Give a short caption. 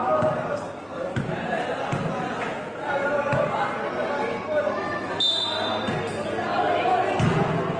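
Basketball dribbled on a concrete court, bouncing repeatedly, with people talking and calling out over it.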